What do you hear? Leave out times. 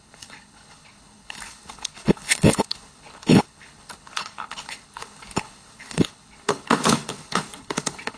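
Casio TV-880 pocket LCD colour TV being handled: scattered plastic clicks and taps.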